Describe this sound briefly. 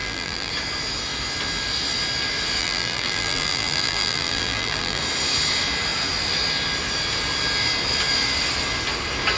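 NSWGR C36 class steam locomotive drifting in slowly tender-first with its train, giving a steady high hiss and whine that grows louder as it draws near.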